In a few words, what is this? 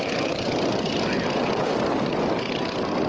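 airplane engine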